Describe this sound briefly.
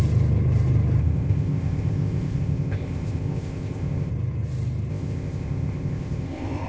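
Steady low rumble of a car's running engine, heard from inside the cabin.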